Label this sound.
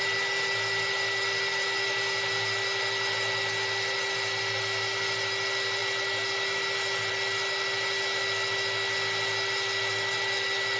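heat tool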